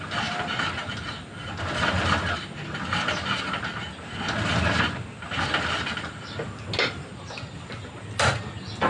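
Home gym pulleys running as a rope-rigged pulldown bar is worked in slow repeated strokes, raising and lowering a homemade can weight. A sharp clank about seven seconds in, and a louder one near the end.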